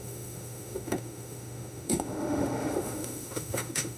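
Plastic LEGO pieces clicking and tapping as set-number tiles are moved on a brick-built ranking board, with two sharper clicks about one and a half and three and a half seconds in, over a faint steady hum.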